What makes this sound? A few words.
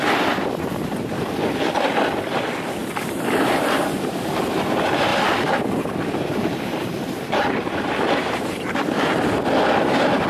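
wind noise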